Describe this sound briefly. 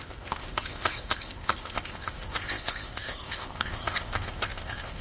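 Golden snub-nosed monkey biting and chewing a piece of apple close to the microphone: many short, irregular clicks and smacks of eating.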